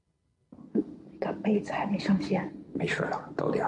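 A person's voice speaking quietly, starting just under a second in and cutting off abruptly at the end.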